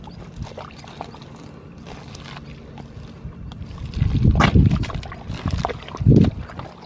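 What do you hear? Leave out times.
Hands and feet squelching and sloshing through thick wet mud and shallow muddy water.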